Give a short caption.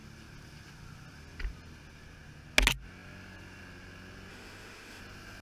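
Off-road vehicle engine running steadily at low speed.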